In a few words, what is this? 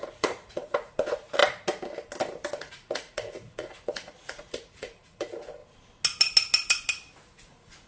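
citrus juicer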